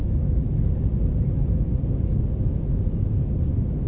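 Jet airliner cabin noise during the climb after takeoff: a steady low rumble of the engines and rushing air heard inside the passenger cabin, with a faint steady hum above it.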